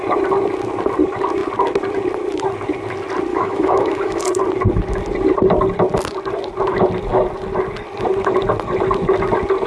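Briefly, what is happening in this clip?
Water sloshing and gurgling around work boots moving in a water-filled tub, heard underwater. Under it runs a steady hum, with scattered clicks and a few dull thumps.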